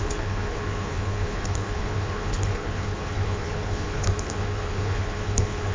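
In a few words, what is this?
computer mouse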